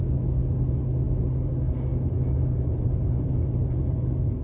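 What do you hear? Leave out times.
A steady low hum, with a few faint small clicks of tweezers and a screwdriver on a brass clock movement plate.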